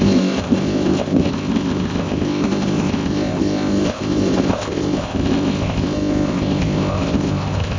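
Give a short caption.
Dirt bike engine running on a rough, rocky trail climb, its revs rising and falling with the throttle.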